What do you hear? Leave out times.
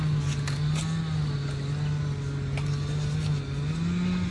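Spinning fishing reel being cranked to bring in a hooked fish: a steady, slightly wavering whirr that starts and stops abruptly, with a few sharp clicks early on.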